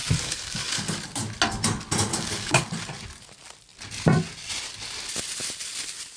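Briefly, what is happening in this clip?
Handling noises: a plastic bag crinkling, a food bowl and the wire cage knocking and rattling, with several sharp thumps.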